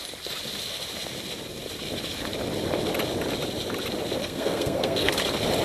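Mountain bike tyres rolling over dry fallen leaves, a dense crackling rustle with small knocks and rattles from the bike jolting over the ground. It grows louder in the second half.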